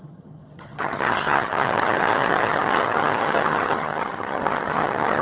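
An audience applauding, starting suddenly about half a second in and going on steadily as dense, even clapping.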